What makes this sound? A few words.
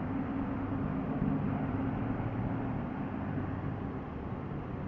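rumble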